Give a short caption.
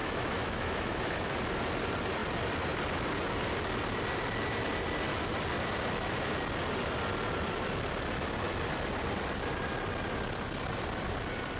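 A car engine pulls hard through the gears, its pitch climbing and dropping back at each upshift.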